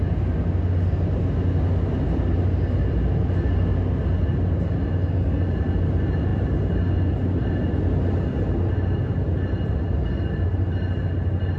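NJ Transit ALP-46A electric locomotive arriving with its train of multilevel cars, a steady loud rumble and hum that draws close and runs past. Faint high whining tones sit over the rumble.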